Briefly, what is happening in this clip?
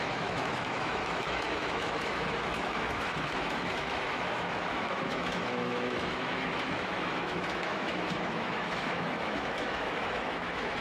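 Märklin model TEE train with its Re 4/4 I locomotive rolling along the layout track: a steady running rattle with many small clicks as the wheels pass over the rails.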